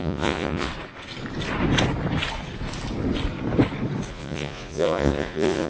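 A canoe being hauled on a portage cart over a muddy, rough forest track: footsteps with irregular knocks and rattles from the cart and hull. A voice comes in near the end.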